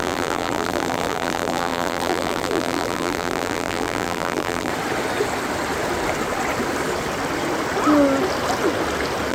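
Shallow mountain creek running over granite boulders and gravel: a steady, even rush of water.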